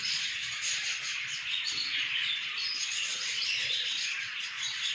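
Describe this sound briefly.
A flock of budgerigars chattering and chirping non-stop, many birds calling over one another, with a few faint low knocks.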